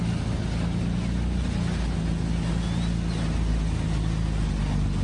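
Loud, steady motor drone with a hiss over it, cutting off suddenly at the very end.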